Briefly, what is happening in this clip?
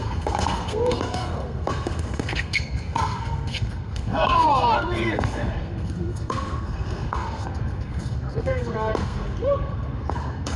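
Pickleball paddles popping against the plastic ball in a rally.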